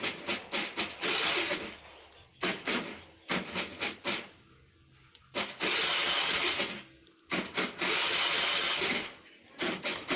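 Honda Vario 110 carburettor scooter's electric start pressed over and over: rapid ctek-ctek clicking at about five a second, broken by a few longer stretches of the starter turning over without the engine catching. The clicking is the sign of a weak starter relay, built into the CDI unit on this scooter.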